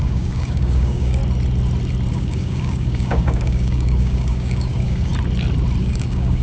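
Sportfishing party boat's engine running with a steady low drone, with a couple of sharp clicks, one at the start and one about three and a half seconds in.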